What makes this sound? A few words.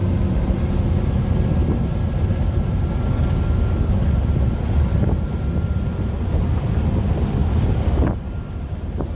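auto-rickshaw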